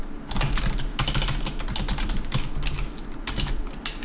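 Typing on a computer keyboard: a quick run of keystrokes, then a few separate key presses.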